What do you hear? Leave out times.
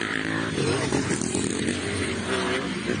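Dirt bike engines revving on a motocross track, their pitch rising and falling over and over as the riders open and close the throttle.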